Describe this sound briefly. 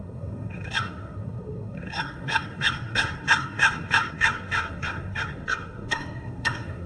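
Spanish cedar turkey box call, its paddle lid stroked across the edge of the box to make turkey yelps. A couple of single strokes come first.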